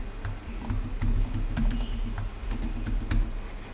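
Computer keyboard keystrokes: a faint, irregular run of key presses as a password is typed.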